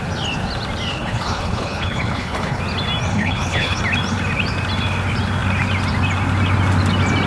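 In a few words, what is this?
birds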